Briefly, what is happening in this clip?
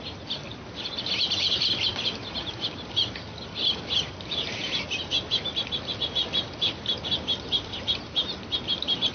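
A flock of small songbirds at backyard feeders chirping and chattering.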